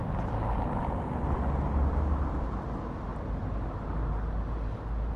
bergen: marktstraße - the city, the country & me: cobbled road
cars passing on the cobbled road
the city, the country & me: march 5, 2013